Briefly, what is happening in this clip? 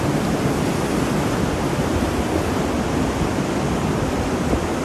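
Steady rush of ocean surf mixed with wind, an even wash of noise with no single wave break standing out.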